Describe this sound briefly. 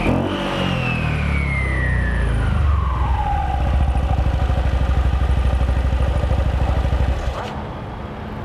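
Yamaha NMAX 155 V2's single-cylinder engine running with the CVT cover off, the pulleys and belt spinning in the open, revved again and again in short rising blips.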